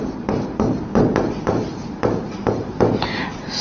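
Pen strokes on a writing board: a run of short, irregular taps and scratches as words are written out.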